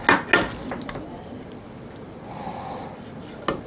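Chef's knife striking a plastic cutting board three times in quick succession while trimming fat from raw chicken, then a single lighter knock near the end.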